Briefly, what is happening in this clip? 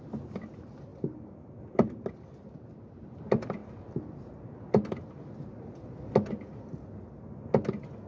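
Clutch pedal being pumped repeatedly to bleed a newly fitted clutch master cylinder.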